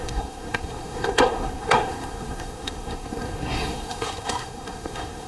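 Small metallic clicks and ticks of a screwdriver working the terminal screw of a Square D QO breaker, with two sharper clicks about half a second apart.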